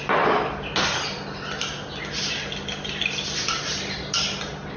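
Kitchenware clinking and knocking: a few sharp metal-on-metal knocks, the loudest about a quarter second in and others near the one-second mark and near the end, with softer clatter in between.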